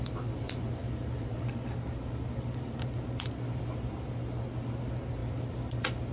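Small plastic Lego pieces clicking sharply as they are handled, in little groups of two or three clicks with pauses of a few seconds between.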